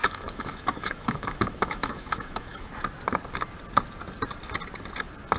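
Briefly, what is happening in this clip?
A landed ladyfish flopping on the plastic floor of a sit-on-top kayak: irregular slaps and knocks.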